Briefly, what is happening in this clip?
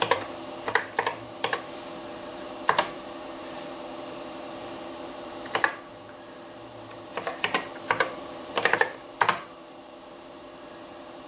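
Keys on a Macintosh Plus keyboard's numeric keypad being pressed.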